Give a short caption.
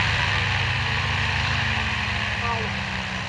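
Antonov An-2 biplane's nine-cylinder radial engine running at low power while the aircraft taxis to park.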